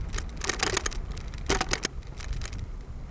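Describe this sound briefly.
A vehicle moving along a trail: a steady low rumble.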